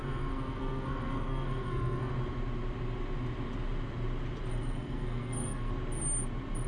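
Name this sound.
crane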